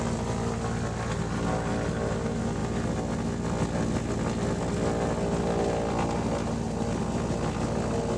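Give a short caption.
Twin piston engines of a small propeller aircraft, heard from inside the cockpit, running steadily on the ground.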